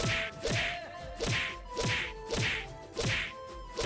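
A rapid run of whacks from flat boards beating a person, about two blows a second, each a sharp crack with a short falling thud.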